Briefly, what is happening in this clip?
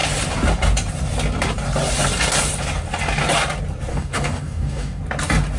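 A large black B2-size poster portfolio being pulled out from beside a desk chair and handled: continuous scraping and rustling, broken by several sharp knocks.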